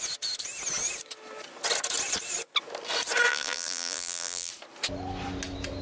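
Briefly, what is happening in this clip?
Cordless drill boring a twist bit through a mahogany framing beam.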